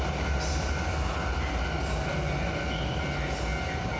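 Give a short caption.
Hankyu 8000 series electric train standing at the platform, its onboard equipment giving a steady low hum with several constant whining tones over it. A few brief hisses come and go.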